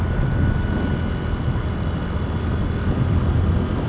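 Steady wind rush on the rider's microphone over a CVT scooter's engine and tyres at cruising speed.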